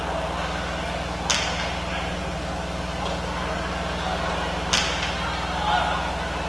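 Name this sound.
jai-alai ball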